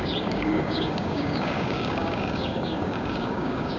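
Small birds chirping in short, high calls, several a second and irregularly spaced, over steady background noise.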